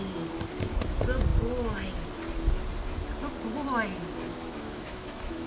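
A voice giving short calls that rise and fall in pitch, about every two seconds, over a low rumble and knocks.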